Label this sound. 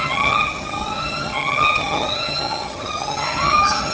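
chicken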